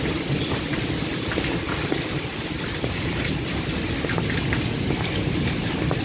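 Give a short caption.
Heavy rain pouring steadily onto ground.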